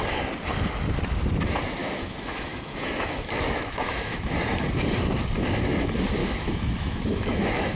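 Downhill mountain bike rolling fast over loose gravel and rock: tyres crunching, the bike rattling over bumps, and wind buffeting the camera microphone. A couple of sharp knocks about three and a half seconds in.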